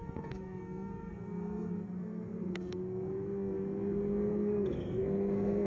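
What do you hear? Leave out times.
Rally car engine approaching at speed, growing steadily louder.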